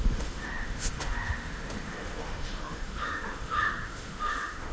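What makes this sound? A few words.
crow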